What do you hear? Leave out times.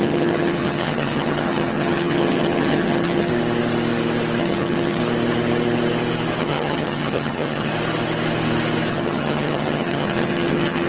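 Quicksilver ultralight's engine and propeller running steadily in flight, the engine note drifting slightly up and down in pitch.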